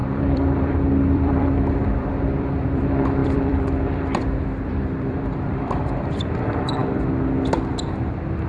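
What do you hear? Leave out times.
Tennis ball being struck by a racquet and bouncing on a hard court.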